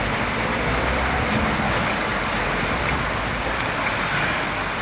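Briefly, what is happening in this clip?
Steady rushing of the Bruche river running high and fast past a sandstone bridge pier, with a low rumble of road traffic underneath.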